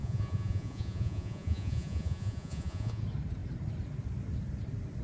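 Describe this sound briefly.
Street traffic, motorcycles and cars, passing with a continuous low rumble. A few brief high-pitched tones cut through it.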